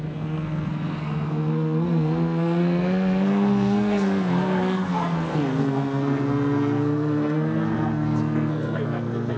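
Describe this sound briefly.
Race cars' engines on the circuit, several at once, revving up and falling away through the gears as they lap.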